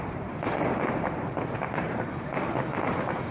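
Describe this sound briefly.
Aerial fireworks going off.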